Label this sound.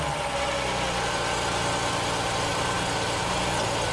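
car engine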